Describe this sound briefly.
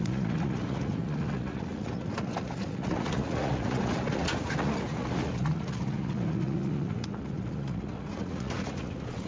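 Car engine running and tyre noise heard from inside the cabin on a rough, badly damaged road, with scattered knocks and rattles from the bumps.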